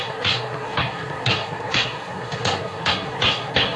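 Chalk tapping dots onto a chalkboard: a steady run of sharp taps, a little over two a second.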